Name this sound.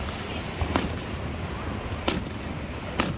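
fireworks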